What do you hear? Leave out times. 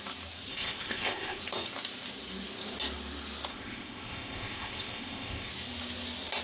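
Golgappa puris deep-frying in hot oil in a steel kadhai: a steady sizzle with frequent sharp clinks of a steel ladle against the pan.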